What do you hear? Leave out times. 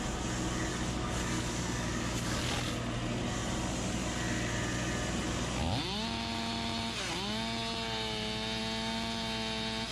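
Mini excavator running with a hydraulic brush-cutter mulching head, a steady machine drone.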